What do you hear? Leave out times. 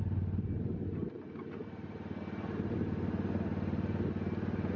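Small petrol engine of an Autopia ride car running steadily with a low drone.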